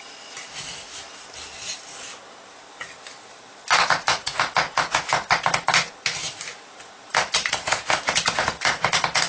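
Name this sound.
spatula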